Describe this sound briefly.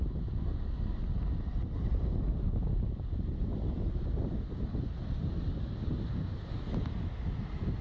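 Road traffic on a wet road: cars and a bus driving past with steady tyre and engine noise.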